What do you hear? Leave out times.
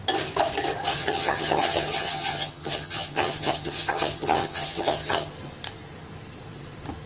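A spoon stirring and scraping in a stainless steel pot of dal and spices frying in hot oil for a tempering, with a steady sizzle.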